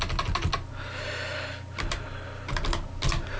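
Computer keyboard typing: a quick run of keystrokes, a pause of about a second, then another few short runs of keystrokes.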